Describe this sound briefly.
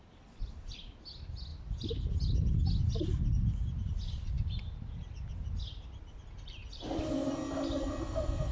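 Small birds chirping over a low outdoor rumble.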